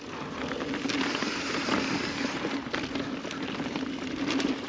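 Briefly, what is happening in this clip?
Kona Process X mountain bike descending a rough, snowy trail at speed.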